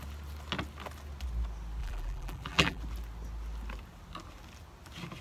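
Hands squishing and pulling sticky homemade slime, with a few sharp wet pops, the loudest nearly two and a half seconds in, over a low rumble that stops about three and a half seconds in.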